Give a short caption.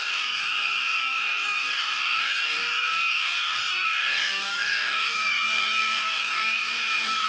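Vortex MiniRok 60 cc single-cylinder two-stroke kart engine at racing revs.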